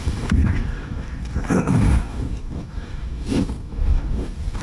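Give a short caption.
A large rock being shifted by hand in a dirt trench and a lifting sling wrapped around it: irregular scuffs, scrapes and thumps of stone and soil, with short effortful grunts.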